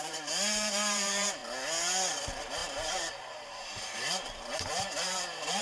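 Suzuki RM85's two-stroke single-cylinder engine revving hard and dropping off again several times as the throttle is worked, its pitch climbing, holding high and falling. A few sharp knocks sound near the end.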